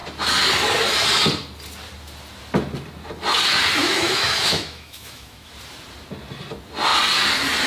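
Hand plane shaving the face of a wooden slat in three long strokes, each about a second and a half, to smooth it. There is a sharp knock shortly before each of the first two strokes.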